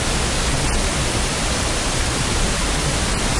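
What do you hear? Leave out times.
Steady hiss of static noise with no voice to be heard.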